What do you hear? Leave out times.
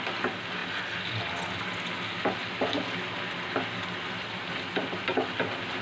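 Chicken pieces with carrots and potatoes sizzling steadily in a frying pan on a gas burner, with scattered clicks and knocks as a utensil stirs and turns them in the pan.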